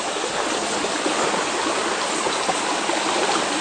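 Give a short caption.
Steady rushing of flowing stream water.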